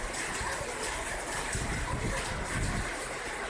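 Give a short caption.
Steady rain falling, a dense even hiss dotted with the small ticks of drops striking.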